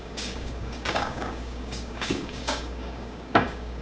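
A few short knocks and clatters as a glass olive oil bottle and a frying pan are handled at an electric stove. The loudest knock comes about three and a half seconds in.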